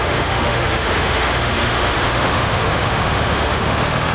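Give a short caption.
Diesel engines of a line of older farm tractors, a Ford and a John Deere among them, running steadily as the tractors drive past one after another at low road speed.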